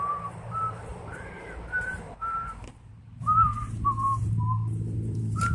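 A man whistling a simple tune: a string of short notes, with a brief pause about halfway through. A low steady hum runs underneath.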